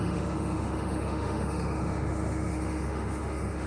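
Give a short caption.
Mud-Skipper SPORT surface-drive mud motor pushing a small boat at speed.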